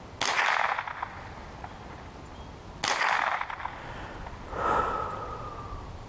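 Two shots from a Ruger 10/22 .22 semi-automatic rifle, about two and a half seconds apart, each a sharp crack that trails off in a short echo.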